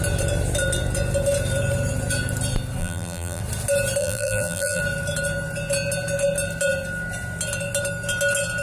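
A cowbell (cencerro) on a grazing mare's collar clanks irregularly as she tugs at and eats giant cane stalks. Its ringing tone swells and fades with her head movements, over crackling from the cane.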